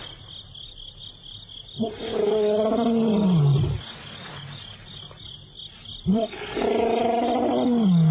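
Young male lion roaring at night, two long calls a few seconds apart, each sliding down in pitch at the end. These are contact roars, calls to a missing companion that go unanswered.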